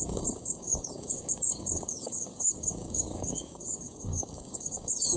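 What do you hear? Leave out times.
A flock of red-browed finches calling with many short, high-pitched notes over a soft patter of pecking and shuffling in seed husks.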